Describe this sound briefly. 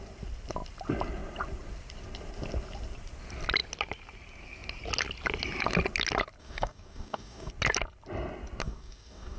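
Seawater sloshing and gurgling over a waterproof action camera bobbing at the surface, dipping under and breaking back out, with irregular splashes and sharp clicks of water on the housing.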